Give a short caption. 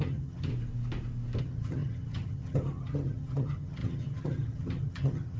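Sneakers thudding on a carpeted floor in a steady rhythm as a person jogs in place, over a steady low hum.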